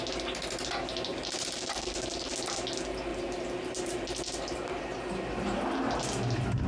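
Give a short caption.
Fadal CNC vertical mill cutting an aluminum footpeg: a steady spindle whine of several held tones under a spraying hiss of coolant, with chips pattering against the enclosure.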